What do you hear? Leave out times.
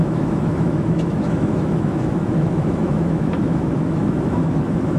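Steady cabin noise of a Boeing 747-400 in flight, heard from a window seat over the wing: a constant low roar from the General Electric engines and the air rushing past the fuselage, with no change in pitch or level.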